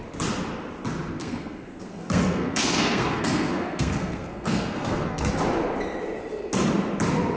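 Volleyballs being struck in forearm passes and sets and bouncing on a wooden floor: a string of irregular sharp smacks and thuds that ring on in a large, echoing gym hall, the loudest a little under two and a half seconds in.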